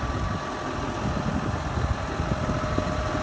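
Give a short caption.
John Deere 6170R tractor's 6.8-litre six-cylinder diesel engine idling steadily.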